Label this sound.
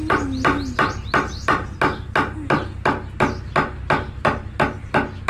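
hammer and chisel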